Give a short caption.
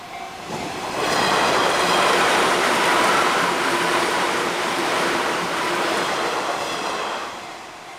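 Japanese level-crossing warning bell ringing in a steady, rapid pulse.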